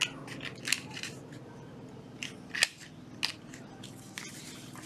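Hands handling a Ryobi 12V cordless drill and its red plastic fittings: about half a dozen sharp plastic clicks scattered among light handling noise.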